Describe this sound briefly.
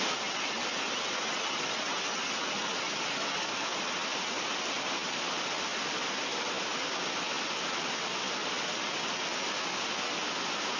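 Heavy rain falling as a steady, even hiss.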